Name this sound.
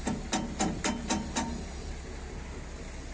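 chain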